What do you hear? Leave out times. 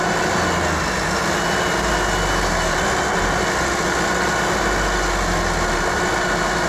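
JCB 4DX backhoe loader's diesel engine running steadily and working up and down under load as the backhoe arm digs and swings, with a faint wavering whine. A few sharp knocks come from the bucket and arm.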